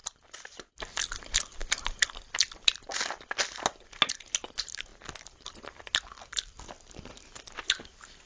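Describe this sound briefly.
A person chewing and crunching food close to the microphone, a dense crackle of bites.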